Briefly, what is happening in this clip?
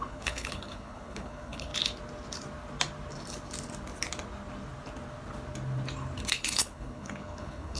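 Balut eggshell being cracked and picked off by fingers: irregular small sharp cracks and clicks, some in quick clusters.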